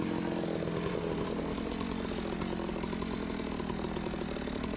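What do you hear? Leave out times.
Gasoline chainsaw running at speed, its pitch wavering up and down as it works.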